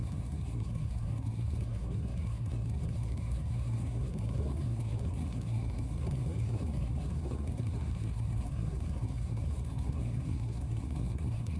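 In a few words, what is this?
truck engine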